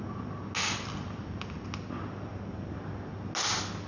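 Yellow slime being pulled and squeezed between the hands, giving three sharp pops: one about half a second in and two more near the end.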